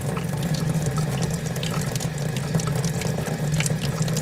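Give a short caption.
Water running steadily from a faucet into a sink.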